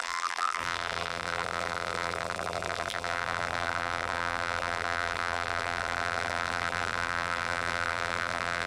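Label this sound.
motorcycle engine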